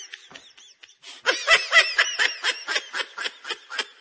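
Rapid laughter, a quick run of short 'ha-ha' pulses, about four or five a second, that turns much louder about one and a half seconds in.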